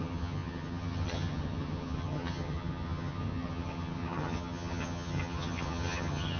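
Engine of a small tracked excavator running steadily with a low hum, with a sharp click about a second in and several short knocks and clunks in the second half.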